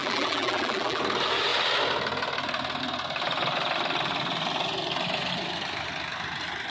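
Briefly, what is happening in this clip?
Diesel engines of a backhoe loader and a Sonalika tractor running.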